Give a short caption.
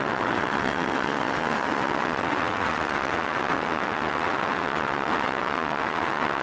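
Tyne and Wear Metrocar (Class 994 electric train) approaching on the track, a steady rushing rumble that grows gradually louder as it nears.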